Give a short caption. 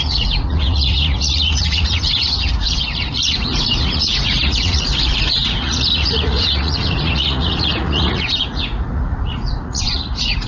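Birds singing and chirping.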